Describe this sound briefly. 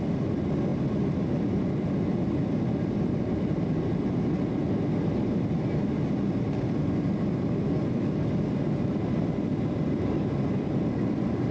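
Cabin noise inside a Boeing 737-800 climbing out after takeoff: its CFM56-7B turbofan engines and the airflow give a steady low rumble with a faint thin whine above it.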